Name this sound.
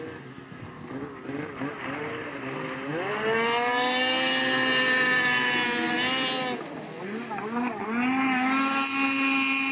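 vehicle engine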